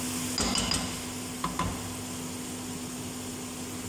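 Aluminium cooking pot clinking as the spatula knocks against it: three quick light metallic knocks about half a second in and one more near two seconds, over a steady low hum and faint sizzling from the pot of frying fish.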